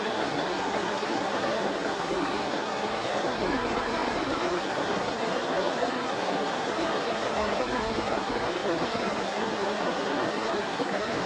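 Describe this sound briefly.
River water rushing steadily, an even rapids noise with no change in level.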